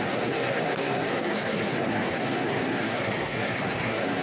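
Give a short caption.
Swollen, muddy creek water rushing and swirling past snags and the bank in a steady rush.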